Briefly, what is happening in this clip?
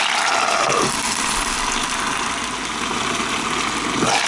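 Gyoza steam-frying in water and oil in a nonstick pan.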